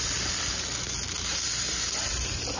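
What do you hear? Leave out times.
Salmon fillets sizzling on hot grill grates: a steady hiss that starts suddenly as the fish is laid down.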